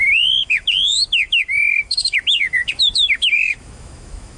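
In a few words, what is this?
mockingbird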